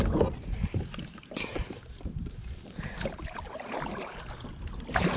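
A kayak being paddled: the paddle blades dip and splash in the water in uneven strokes, with a louder stretch of splashing near the end.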